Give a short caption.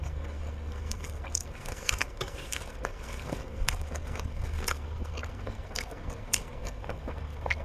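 Close-miked chewing and wet mouth sounds of a person eating rice and dal by hand, a constant run of small smacking clicks.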